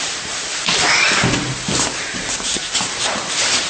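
Scuffing and a few knocks from someone squeezing and climbing through a narrow gap, with the handheld camera bumping about; the sharpest knocks come about a second and one and a half seconds in.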